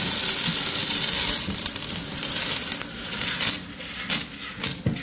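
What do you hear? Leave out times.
Colored aquarium gravel poured into a glass fish tank and spread by hand.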